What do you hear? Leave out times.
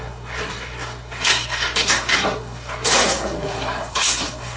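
Irregular metallic clicks and knocks as the handle fittings of a 1968 Toro Snow Hound snowblower are worked by hand, over a steady low hum.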